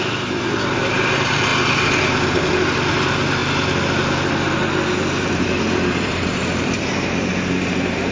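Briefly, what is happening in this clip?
Petrol-engined vibratory plate compactor running steadily as it tamps the ground: a constant, unbroken engine drone.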